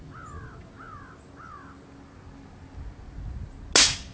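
A moderated Katran Compact .22 regulated PCP air rifle fires a single shot about three and a half seconds in, a sharp crack, followed under a second later by a second, shorter sharp knock. Before the shot a bird calls three times, short falling calls.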